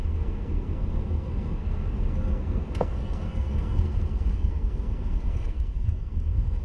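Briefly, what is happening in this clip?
Airbus A330 on its takeoff roll heard from inside the cockpit.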